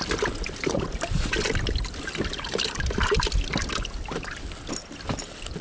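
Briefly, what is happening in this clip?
Water splashing and trickling against a fishing kayak.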